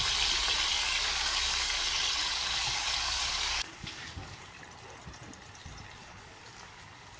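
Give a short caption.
Potato slices frying in hot oil: sizzling, with clicks and scrapes of a utensil as they are stirred and turned.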